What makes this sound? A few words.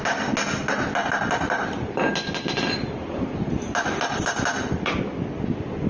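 hammer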